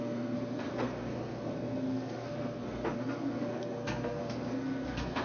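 LG WT4801CW top-load washing machine running mid-wash: a steady hum with a few sharp clicks and knocks scattered through it.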